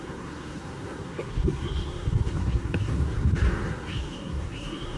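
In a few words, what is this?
bird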